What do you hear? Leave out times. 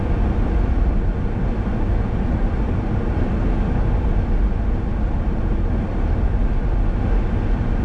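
Steady road noise from a car being driven, mostly low in pitch.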